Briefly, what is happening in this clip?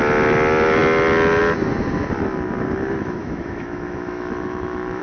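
Honda Sonic 125 motorcycle with a swapped-in 150cc engine, ridden hard.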